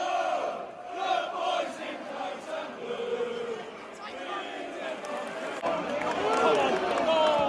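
Football crowd in the stands singing and chanting, many voices at once, growing louder in the last two seconds.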